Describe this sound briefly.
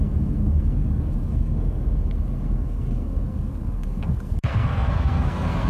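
Low rumble of road and engine noise heard from inside a moving car's cabin, slowly growing quieter.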